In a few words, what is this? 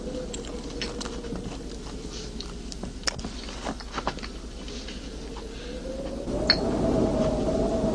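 coach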